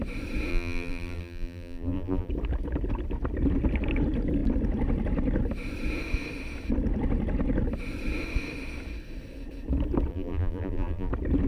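Scuba diver breathing through a regulator underwater: a hissing inhale alternates every few seconds with a crackling, bubbling exhale.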